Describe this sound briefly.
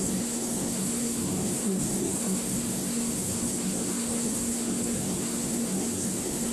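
Steady drone of a Cirrus SR22's six-cylinder piston engine, propeller and rushing airflow, heard from inside the cockpit in flight. The level stays even throughout, with no changes in power.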